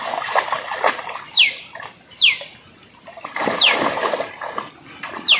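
A bird calling: four short, sharp notes, each sweeping down in pitch, spaced unevenly over a few seconds, above a soft rustling.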